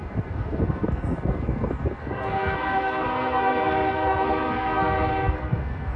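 Locomotive air horn sounding one steady chord for about three seconds over the continuous low rumble of a passing freight train. A heavy low bump comes at the very end.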